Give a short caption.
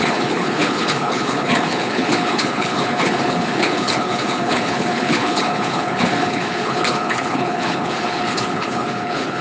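Ricoh C751EX colour production printer running a long print job at full speed, sheets feeding through in quick succession: a steady whine with frequent clicks over a continuous mechanical rumble.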